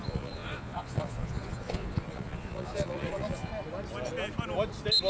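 A football being dribbled on grass, with a few dull knocks of foot on ball, under men's voices calling across the pitch. A brief loud, sharp sound comes about four and a half seconds in.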